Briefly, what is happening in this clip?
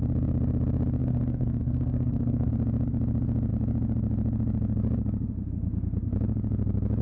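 Triumph Scrambler 1200 XC's parallel-twin engine running at low speed.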